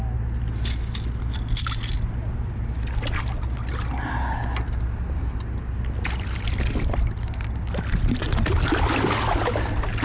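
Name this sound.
water splashing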